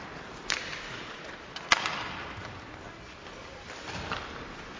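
Two sharp cracks of ice hockey play, the puck and sticks striking, the first under a second in and the second, about two seconds in, louder and echoing through the rink.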